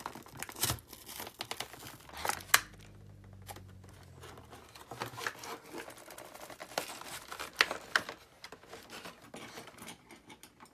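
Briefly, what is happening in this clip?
Crinkling and rustling of cardboard and plastic packaging, with many sharp clicks and taps, as toy pieces are worked out of a tightly packed box.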